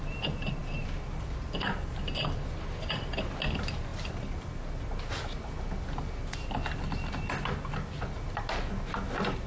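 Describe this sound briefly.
Steel automatic-transmission parts (the 4L80E output shaft, bearing and planetary drum) clinking and clicking as they are fitted back together by hand: scattered light metal-on-metal clicks, some with a brief high ringing.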